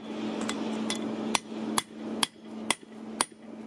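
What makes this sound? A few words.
hammer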